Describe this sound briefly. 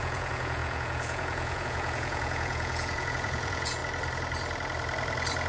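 Nuffield tractor engine running steadily at low revs while pulling a plough, a constant low engine note throughout.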